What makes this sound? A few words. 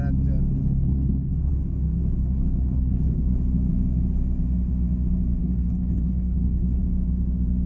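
car engine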